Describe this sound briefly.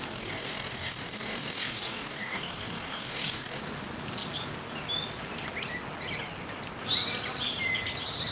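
Insects singing at dusk.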